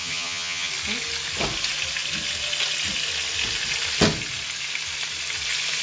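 Pieces of Guyana salmon frying in hot oil in a skillet, sizzling steadily. A sharp knock sounds about three and a half seconds in.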